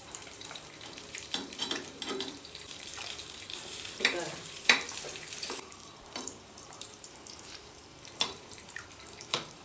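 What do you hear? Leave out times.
Scattered clinks and knocks of a steel spoon and pots being handled during stirring, over a faint steady hiss.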